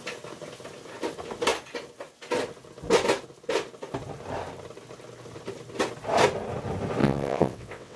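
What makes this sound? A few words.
frying pan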